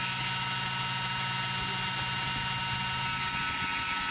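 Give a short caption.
300 W spindle of a homemade CNC router running with a steady high whine while its 3 mm flat end mill cuts a 1 mm deep groove in wood, with a rasping hiss from the cut.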